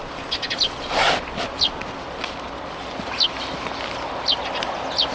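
A bird calling with short, high, falling chirps, repeated every second or so, over the rustle of fabric as a stuff sack is handled and its drawstring pulled.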